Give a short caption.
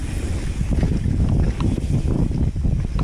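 Riding noise from a mountain bike going fast down a dirt trail: wind buffeting the camera microphone, tyres rumbling on dirt, and repeated knocks and rattles from the bike over bumps.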